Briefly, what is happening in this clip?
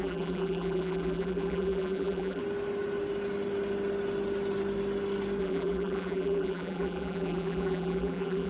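Busa (crop husk) grinding machine running steadily under load, driven by an electric motor and belt, as husk is fed into its hopper. It gives a steady hum with a constant mid-pitched whine that does not change.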